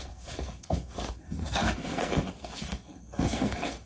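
Cardboard rubbing and scraping on cardboard as a tight-fitting printed sleeve is worked off a cardboard box, in a series of short irregular scuffs and rustles.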